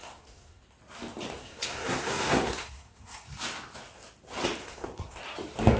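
Rustling and handling noises as a quilted leather handbag is opened and a hand feels around inside it, with a soft knock about six seconds in.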